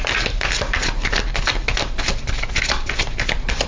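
A tarot deck being shuffled by hand: a quick, irregular run of soft card clicks and flicks.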